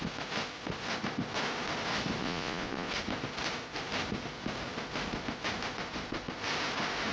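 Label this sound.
cake scraper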